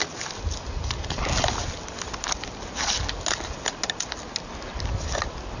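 Latex condom being stretched and worked over a Glock pistol magazine by hand: irregular rustling and crackling with scattered small handling clicks.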